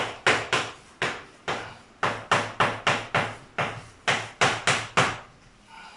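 Chalk writing on a blackboard: a quick, irregular run of about fifteen sharp taps and short scrapes as the letters are struck onto the board, stopping about a second before the end.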